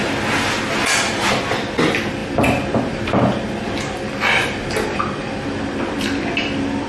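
Eating by hand at a table: a handful of short, sharp clicks and knocks from a soup bowl, plate and mug, along with the mouth sounds of eating.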